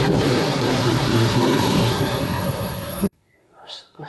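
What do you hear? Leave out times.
Electric commuter train running close past the platform.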